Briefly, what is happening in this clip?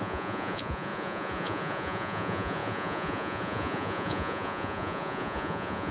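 Steady road and engine noise heard from inside a moving vehicle's cabin at highway speed, with a few short sharp clicks or rattles over it.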